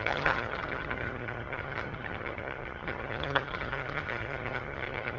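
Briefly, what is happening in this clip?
Steady rumble and rattle of a PATH train car in motion, with a few sharp clicks and knocks.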